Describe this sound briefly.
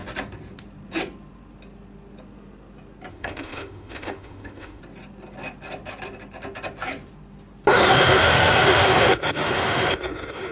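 Clicks and taps from handling a threaded metal part in a lathe chuck.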